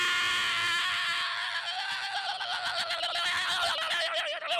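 A man's voice letting out one long, high-pitched, wavering falsetto shriek into a handheld microphone, mimicking a panicked woman screaming down the phone.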